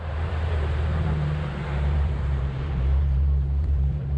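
Motorboat engine running steadily while the boat travels across the reservoir, a deep hum under a rush of wind and water; it cuts in after a brief dropout just at the start.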